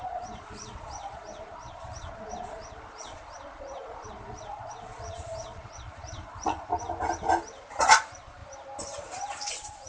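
Chickens clucking, with steady high peeping of chicks at about three peeps a second. Near the end come a few sharp knocks of a metal ladle against the iron kadai, one much louder than the rest.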